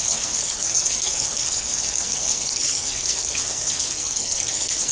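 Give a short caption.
Steady hiss of heavy monsoon rain falling.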